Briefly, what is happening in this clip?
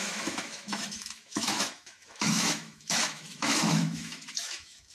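Steel shovels and hand tools scraping and clattering on concrete and on the steel mould of a cinder block machine as gritty concrete mix is shovelled in, a busy run of irregular scrapes and knocks.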